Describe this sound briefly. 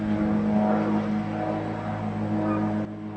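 A motor running steadily at idle nearby, a low hum with a few held pitches that shift slightly over time, and scattered clicks and knocks over it.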